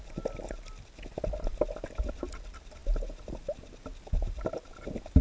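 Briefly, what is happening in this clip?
Muffled underwater rumbling and irregular soft knocks of pond water moving around a submerged camera.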